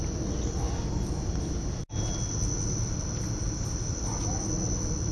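Steady, continuous high-pitched insect chorus over a low background rumble, briefly cut by a momentary break in the audio about two seconds in.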